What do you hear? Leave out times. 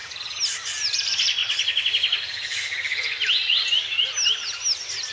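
Several songbirds singing and chirping over one another without a break.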